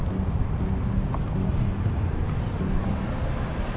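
Street traffic of motorbikes and cars passing close by, a steady engine rumble.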